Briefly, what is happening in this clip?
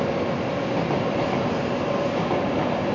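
Shinkansen bullet train running along an elevated track.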